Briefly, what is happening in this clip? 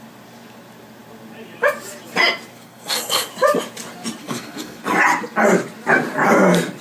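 Pet pug barking in play, in scattered short calls, some dropping in pitch.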